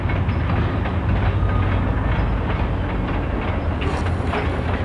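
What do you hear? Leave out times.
Freight train of covered hopper cars rolling across a steel girder overpass: a steady rumble of wheels with a low hum and scattered rail clicks.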